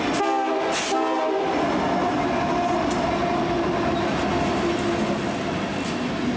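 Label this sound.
freight train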